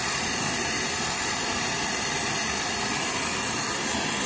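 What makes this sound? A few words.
torch flame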